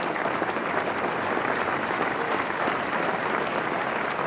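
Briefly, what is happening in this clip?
Large crowd applauding: dense, steady clapping from many hands.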